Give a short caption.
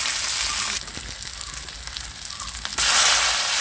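Food frying in hot oil in a pan.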